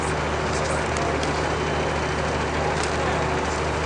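Heavy machinery engine running with a steady low drone.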